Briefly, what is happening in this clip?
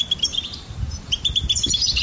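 European goldfinch singing: long runs of rapid, high, tinkling twitters with short pauses between phrases.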